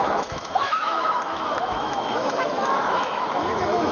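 A few sharp clicks of fencing blades and footwork about half a second in, then excited shouting voices from the fencers and the team bench as a touch is scored.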